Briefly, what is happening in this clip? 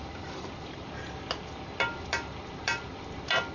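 Metal spoon stirring flour into a thick stew in a large metal cooking pot.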